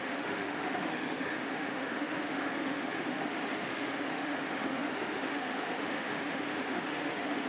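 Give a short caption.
Marx 1666 toy steam locomotive running steadily on tinplate track, its electric motor and wheels making a continuous whirring clatter, heard close up from a car coupled right behind the tender.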